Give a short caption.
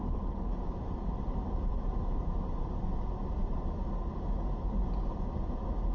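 Steady low rumble of a car's engine and tyres heard from inside the cabin while driving in town traffic.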